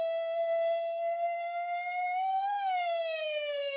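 A single long held note, rich in overtones, creeping slightly up in pitch and then sliding smoothly down from about three seconds in.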